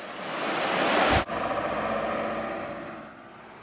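Shallow river rushing over rocks and small rapids: a steady rush of water that changes abruptly about one and a half seconds in, then grows quieter and fades out near the end.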